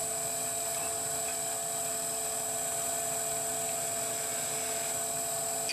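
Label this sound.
wood lathe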